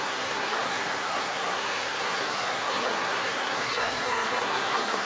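Steady, even hiss of background noise, with no other sound standing out.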